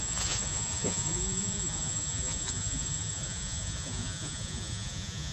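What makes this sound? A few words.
insect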